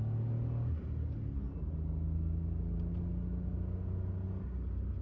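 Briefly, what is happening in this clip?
Suzuki Jimny JB23's 660 cc turbocharged three-cylinder engine pulling hard, heard from inside the cabin.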